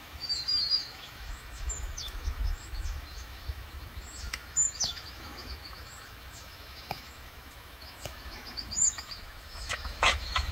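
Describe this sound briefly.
Near-quiet outdoor background with faint small-bird chirps and short high trills scattered throughout, and a few soft clicks.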